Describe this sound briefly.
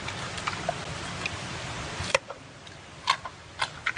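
Brown giant panda chewing raw carrot.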